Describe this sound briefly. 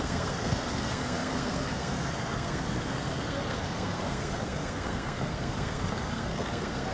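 Steady rushing splash of a pond's spray fountain.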